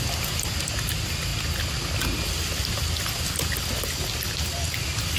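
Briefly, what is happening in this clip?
Outdoor ambience.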